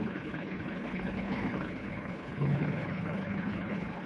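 Mitsubishi Canter light truck's diesel engine running steadily, with a sharp knock right at the start.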